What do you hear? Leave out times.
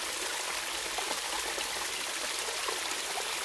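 Water of a small waterfall and stream running and splashing in a steady, even hiss, bright with little low rumble.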